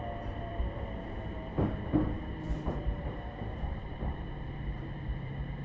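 E721-series electric train heard from inside its motor car while running: the VVVF inverter and traction motors whine, their pitch easing slightly downward early on and then holding steady, over a constant rumble. The wheels clack over rail joints a few times.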